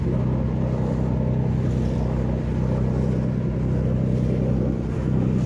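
Motorboat engine running steadily under way: a constant low hum under the rush of water and wind along the hull.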